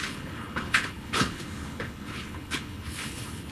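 A few faint, irregular footsteps on a hard floor, with light knocks from handling the rod and line.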